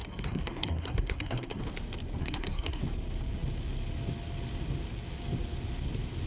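Rain hitting a moving car: many sharp drop ticks over a steady low rumble of road and engine noise. The ticks thin out about three seconds in, leaving the rumble.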